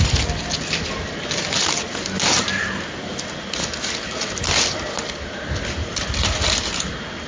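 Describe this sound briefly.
Leaves and twigs of a rambutan tree rustling and crackling as the branches are handled, with sharp clicks scattered throughout from spring-loaded pruning shears cutting fruit clusters.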